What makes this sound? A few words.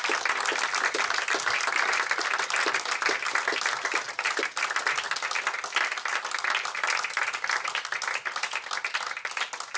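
applause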